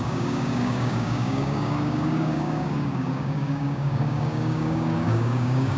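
Several stock-car racing engines revving as the cars lap and pass close by, their pitches rising and falling and overlapping. Tyres hiss through standing water on the wet track.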